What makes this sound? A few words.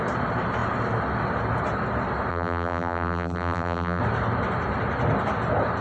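tram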